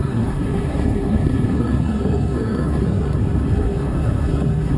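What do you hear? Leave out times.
Helicopter turbine engine and rotor heard from inside the cabin while flying low over the ground: a loud, steady rumble with a faint thin whine over it.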